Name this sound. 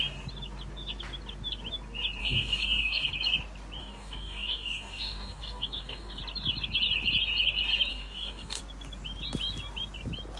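bird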